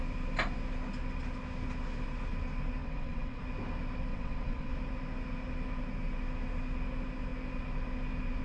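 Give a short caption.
Siemens Combino tram heard from the driver's cab: a steady electrical hum over a low rumble, holding one pitch throughout.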